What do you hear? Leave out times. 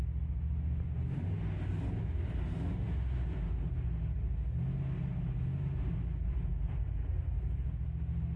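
The 1968 Ford F100 pickup's engine running steadily on its own with a low rumble.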